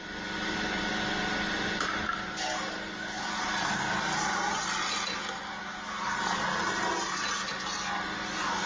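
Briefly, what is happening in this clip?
Metal-spinning lathe running with a steady hum while a hand-held spinning bar rubs and scrapes against the whirling sheet-metal blank, pressing it into shape over the mandrel.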